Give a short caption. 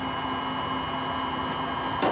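Metal alligator clips of a helping-hands soldering stand clicking and knocking as a small soldered connector is worked out of them.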